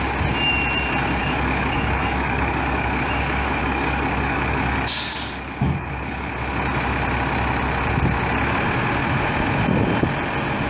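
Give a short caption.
Freightliner FLD dump truck's Cummins ISC 8.3-litre inline-six turbo diesel running.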